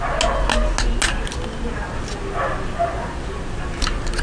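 Sharp plastic clicks and taps from a Transformers G1 Conehead toy jet being turned over in the hands: four quick ones in the first second or so and one more near the end.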